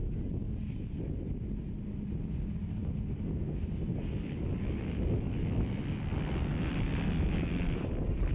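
A row of motocross dirt bikes revving at the starting gate, growing louder and brighter in the middle as they launch off the line. Wind is buffeting the microphone.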